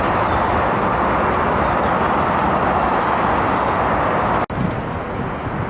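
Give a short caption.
Diesel freight locomotive running along the line away from the listener, a steady loud rush of rail and engine noise over a low rumble.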